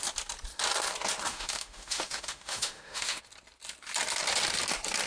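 Brown masking paper crinkling and rustling as it is flipped up and pressed by hand onto a cabinet face frame, in irregular bursts with a short pause a little past halfway.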